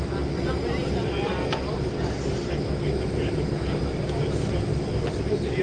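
Steady low engine rumble of a moving vehicle, heard from inside, with a steady high-pitched whine running over it and voices murmuring in the background.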